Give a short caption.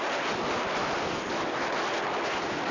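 Steady rush of wind on a microphone mounted on a hang glider in flight, the airflow of forward flight.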